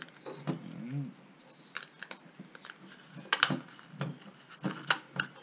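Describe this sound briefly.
Plastic ceiling rose cover being screwed back onto its base by hand.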